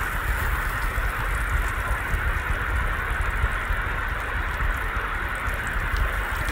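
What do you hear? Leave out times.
Salmon fillet frying in oil in a non-stick pan, a steady faint sizzle.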